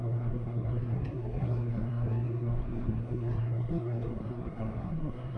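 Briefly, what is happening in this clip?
Engine of the farm spraying rig running steadily, a constant low drone with no change in pitch.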